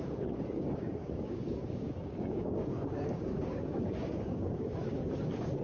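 Steady low rumble of wind buffeting the microphone on a boat's open deck at sea, over the noise of the boat and the water.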